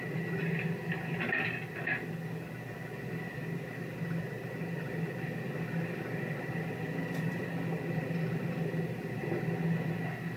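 Steady low hum and hiss of an early sound-film soundtrack, with the faint murmur of a subway platform. About one and a half seconds in come two sharp clicks half a second apart, as a chewing-gum vending machine is worked.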